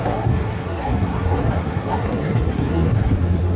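A steady low mechanical hum, stronger in the second half, with faint voices now and then.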